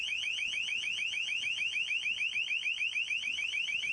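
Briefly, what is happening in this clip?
LRAD (Long Range Acoustic Device) broadcasting a loud, high-pitched, rapidly warbling deterrent tone to drive birds off the runway.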